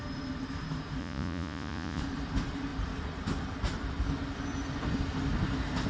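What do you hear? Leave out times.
Passenger train pulling out behind a Bombardier Traxx electric locomotive.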